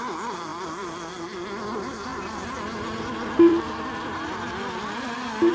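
Several RC race boats' small two-stroke engines buzzing together, their pitch wavering up and down as the boats circle the course. Two short, loud beeps sound about two seconds apart in the second half.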